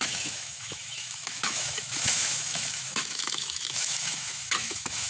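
Pole-mounted harvesting chisel chopping into the fibrous frond bases of a low oil palm: four hard strikes, about one every one and a half seconds, with crunching and rustling of fibre and fronds between them.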